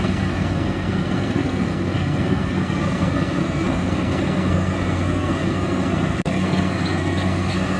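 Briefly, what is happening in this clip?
Kubota DC-70Plus combine harvester's diesel engine running steadily under load as the machine cuts and threshes rice, a deep even hum under dense mechanical noise.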